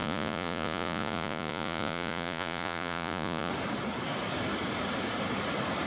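Rough sea surf: choppy waves breaking and washing in a steady rush, which swells briefly about two and a half seconds in.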